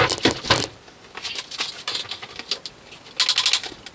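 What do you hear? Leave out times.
Staple gun firing staples through polythene sheet into a timber frame.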